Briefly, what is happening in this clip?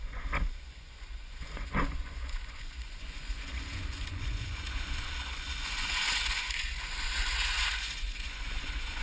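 Wind buffeting the action camera's microphone with the hiss and scrape of edges sliding over packed, groomed snow. The scraping swells and fades with the turns.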